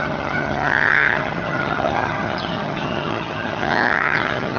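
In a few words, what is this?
macaque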